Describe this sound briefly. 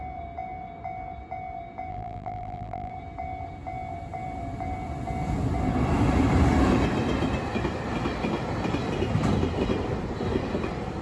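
An electric freight train rumbling and clattering through a level crossing. After a break.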